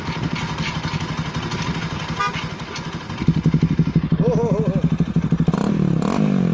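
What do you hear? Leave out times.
Bajaj Pulsar NS200's single-cylinder engine running at idle, its exhaust escaping through a hole drilled in the catalytic converter section that is opened by pulling a brass plug.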